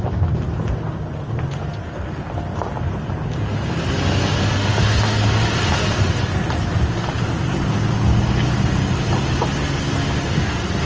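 Toyota Tacoma pickup's engine running at low trail speed, heard from inside the cab, with a steady drone, occasional knocks and a rushing noise that grows louder about three and a half seconds in.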